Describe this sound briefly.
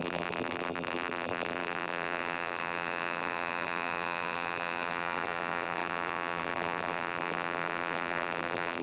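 Radio-controlled model airplane's motor and propeller heard from a camera on board in flight: a steady high whine over a loud rush of air.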